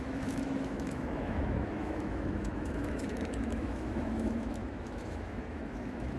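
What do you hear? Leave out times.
Car on the road: a steady rumble of engine and road noise.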